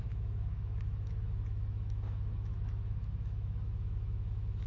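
A steady low mechanical drone with a fast even pulse, from machinery running in the shop, with a few light clicks and rattles as a drill bit is handled at a cordless drill's chuck.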